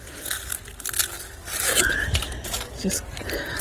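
Sharp scissors snipping through plant stalks, with the leaves rustling and crunching as the stems are handled: a string of short, irregular clicks and crunches.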